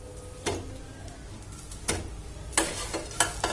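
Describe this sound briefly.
Steel spatula scraping and clicking against a hot tawa as a dosa is lifted off and folded, over light sizzling.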